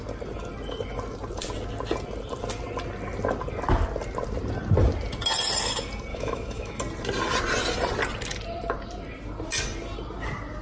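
Metal ladle stirring salt into a curry in a stainless steel pressure cooker pot, with a few sharp clinks and knocks of metal against the pot and some scraping.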